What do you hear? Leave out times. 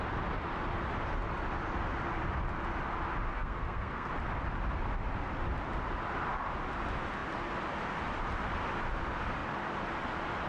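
Airbus A350-900's Rolls-Royce Trent XWB jet engines on landing approach: a steady jet roar with rushing air.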